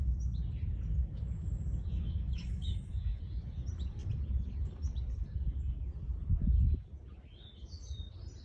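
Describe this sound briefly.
Budgerigars chirping and chattering, many short high calls scattered throughout over a steady low rumble.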